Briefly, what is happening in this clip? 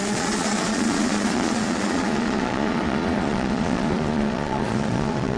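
Race-prepared hatchback's engine running hard through a slalom, its note rising and falling as it revs up and eases off between turns.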